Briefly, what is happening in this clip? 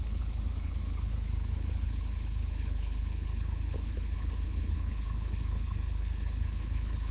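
A 180-horsepower MerCruiser boat engine idling steadily out of the water on a hose hookup, a constant low drone.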